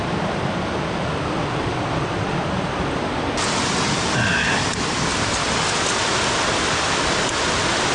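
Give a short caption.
Steady rush of a mountain stream and its waterfalls, its hiss brightening and dulling abruptly a few times.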